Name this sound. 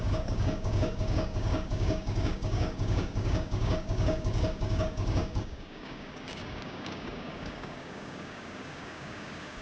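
car starter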